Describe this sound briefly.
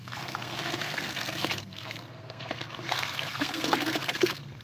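Sand-cement lumps crumbled by hand into a bucket of water: gritty crumbling with grains and small pieces pouring and splashing into the water. It comes in repeated handfuls, with brief pauses between them.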